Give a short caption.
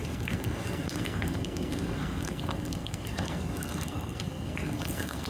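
Spatula stirring thick chicken curry in a pan: faint wet squelching with scattered light clicks and scrapes of the utensil against the pan.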